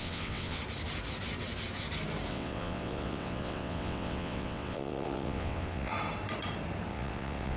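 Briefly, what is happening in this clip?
Hand sanding.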